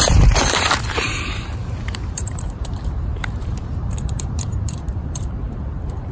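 Handling noise as the tent and its bag are moved for about the first second, then light metallic clicks and clinks as a thin metal tent stake is worked against a tent corner's steel ring.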